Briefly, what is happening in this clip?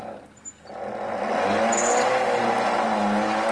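Scattered knocks and cracks of wood.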